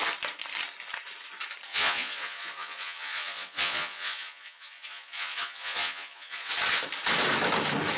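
Thick plastic wrapping crinkling and tearing in bursts as a vacuum-compressed roll-up mattress is unwrapped by hand. Near the end comes a louder, fuller rush of noise with a short rising squeal, as the compressed mattress springs open out of its wrap.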